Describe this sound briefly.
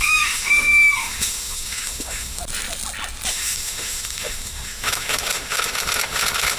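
Bison tenderloin steaks sizzling on a charcoal kettle grill, a steady hiss.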